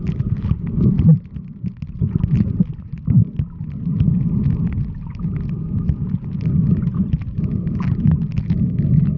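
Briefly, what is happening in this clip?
Muffled underwater rumble and gurgling of moving seawater picked up by a smartphone's microphone while submerged, uneven and full of small knocks and bumps.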